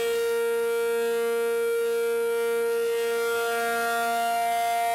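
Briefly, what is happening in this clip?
Federal Signal 500-DH-TT rotating dual-horn outdoor warning siren sounding a loud, steady two-note tone, its pitch holding level. The tone swells and fades as the horns turn on the pole.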